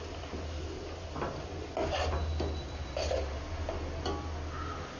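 Steel spoon stirring vermicelli and milk in a stainless-steel pot, giving a few faint scrapes and clinks against the pot, the loudest about two seconds in, over a low steady hum.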